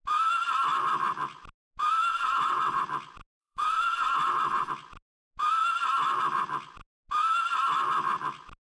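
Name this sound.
horse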